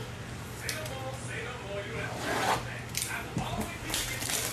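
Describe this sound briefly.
Foil wrapper of a trading-card tri-pack crinkling and tearing as it is opened and handled, in several short bursts, with occasional clicks of cards and packs being handled. A steady low hum runs underneath.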